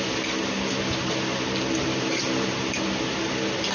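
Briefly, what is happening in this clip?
Eating sounds of hands working pakhala, rice soaked in water, in steel bowls and fingers feeding it to the mouth: faint, irregular wet squishes, mouth smacks and clicks. Under them runs a steady low hum.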